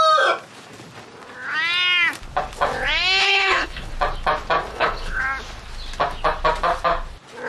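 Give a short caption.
A domestic hen clucking and calling.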